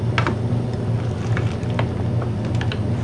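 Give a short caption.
Rebuilt brake master cylinder being bench-bled by hand: the back of a plastic screwdriver pushes its piston in and out, making a string of irregular light clicks and taps. A steady low hum runs underneath.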